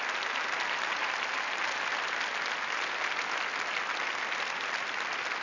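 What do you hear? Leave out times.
A large crowd applauding steadily.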